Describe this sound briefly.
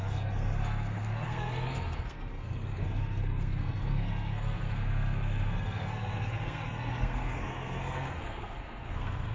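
Motorcycle engine of a tuk-tuk running under way, heard from the passenger seat with road noise. Its low drum eases off and picks up again a few times as the driver works the throttle.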